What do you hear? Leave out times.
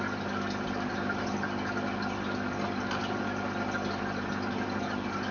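Aquarium pump running: a steady hum with water trickling and splashing.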